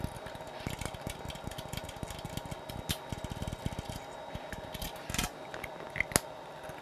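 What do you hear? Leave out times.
Hand tools clicking and clinking on metal as the bolts of a motorcycle's engine protection bar bracket are undone, a few sharper clicks standing out, over a faint steady hum.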